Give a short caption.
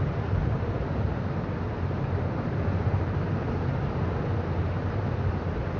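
Steady background noise: a constant low hum under an even rushing sound, with no distinct events.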